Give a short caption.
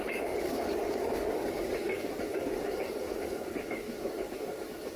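Passenger train coaches rolling away over the rails, their wheels clicking over the rail joints. The rumble fades steadily as the train draws off.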